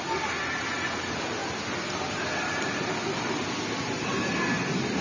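Steady wash of rushing water with faint, indistinct voices in the background: waterpark ambience.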